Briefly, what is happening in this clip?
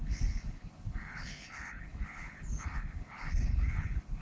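A bird calling in a run of about eight short, harsh calls, over wind rumbling on the microphone.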